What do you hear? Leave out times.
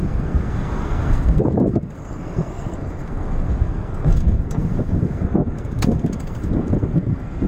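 Road noise inside a moving van: a low rumble of tyres and engine with irregular gusts of wind buffeting the microphone.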